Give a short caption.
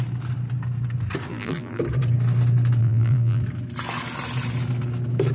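Washing machine on its wash cycle.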